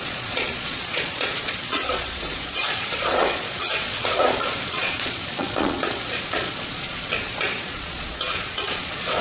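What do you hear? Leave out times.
Cubed onions sizzling in hot oil in a metal karahi while a metal spatula stirs them, scraping and clicking against the pan at an irregular pace: the onions being lightly sautéed.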